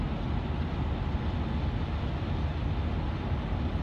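Steady road and engine noise of a car driving along a highway, heard from inside the cabin as an even low rumble.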